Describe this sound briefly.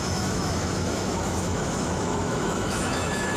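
Model train running on a layout's track.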